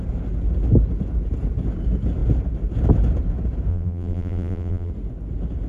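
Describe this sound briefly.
Wind buffeting a phone's microphone.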